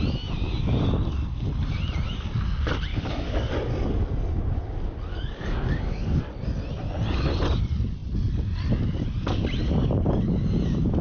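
Large electric RC truck being driven, its motor whining up and down in pitch with repeated bursts of throttle. Heavy wind noise on the microphone runs underneath.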